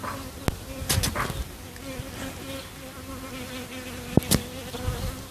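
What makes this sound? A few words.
insect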